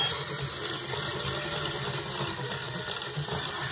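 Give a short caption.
Motor-driven scale model turbofan engine running on its test stand.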